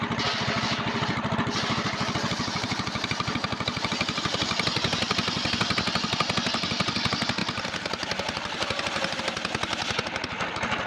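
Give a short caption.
Homemade table circular saw ripping old trembesi (rain tree) logs into slabs, a continuous loud cutting noise over the running drive.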